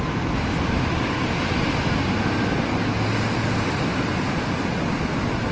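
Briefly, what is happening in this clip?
Wind buffeting the microphone over the steady wash of breaking surf.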